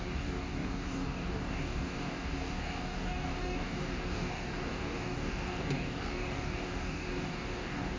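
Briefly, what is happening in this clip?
Steady mechanical hum inside a car's cabin, even in level throughout.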